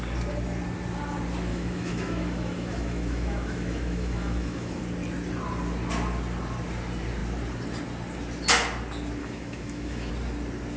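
Steady low hum with faint indistinct voices, broken by a short click and then a sharp clack about eight and a half seconds in.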